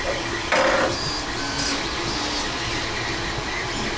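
Steady room hum with one short, soft rustle about a second in.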